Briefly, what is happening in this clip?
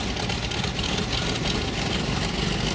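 Lockheed P-2V Neptune airtanker's Wright R-3350 radial piston engines running, a steady fast-pulsing propeller drone.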